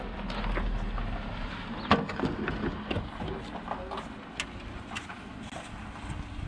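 Fiat Ducato's 2.3 Multijet diesel engine idling with a steady low hum, with scattered clicks and knocks over it.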